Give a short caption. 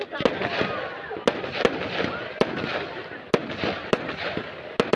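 Fireworks going off in rapid succession.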